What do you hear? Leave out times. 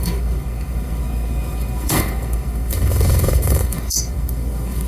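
Small pet bird let out of its cage: a few light taps and clicks.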